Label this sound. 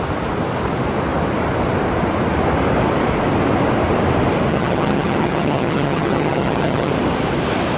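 ocean waves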